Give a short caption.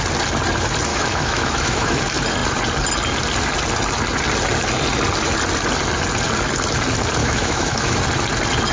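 Pulao rice and broth simmering in a nonstick pan on the stove: a steady bubbling hiss with a few faint clicks.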